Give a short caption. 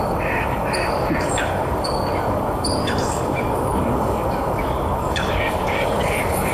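Waterbirds calling: scattered duck-like calls and short high whistles and chirps over a steady background hiss.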